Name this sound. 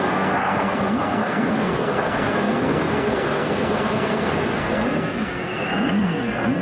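car engines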